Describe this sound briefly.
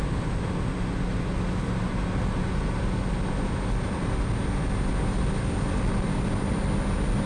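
Audi A3 8V's 1.4 TFSI turbocharged four-cylinder, heard inside the cabin, accelerating hard through the gears of its manual gearbox. The engine note climbs slowly in each gear and drops at three upshifts.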